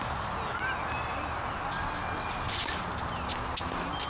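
A tennis ball struck hard with a racket about three seconds in, a single sharp pop, followed by fainter knocks of the ball bouncing and being hit back on the far side of the court.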